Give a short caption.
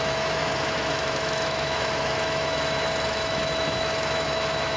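Diesel engine of a mobile crane running steadily at work.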